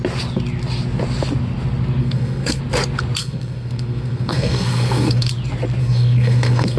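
Box cutter slicing the packing tape on a cardboard box, with the box being handled: scattered clicks and scrapes and a longer tearing rasp about four and a half seconds in. A steady low hum runs underneath.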